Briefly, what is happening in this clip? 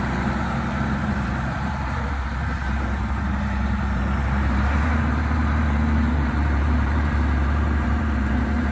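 Diesel engine of a 1998 Moxy Douglas MT 30 R articulated dump truck running with a steady low note.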